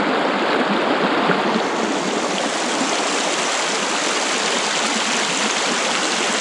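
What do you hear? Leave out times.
Small mountain stream running, a steady, even rush of water.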